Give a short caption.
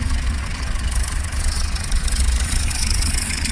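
Vintage tractor engines running at low speed as the tractors drive slowly past close by: a steady low rumble.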